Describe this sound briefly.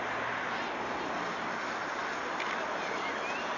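LNER Peppercorn A1 three-cylinder Pacific steam locomotive 60163 Tornado working hard as it accelerates a train. Its exhaust and running gear make a steady, continuous rush of noise.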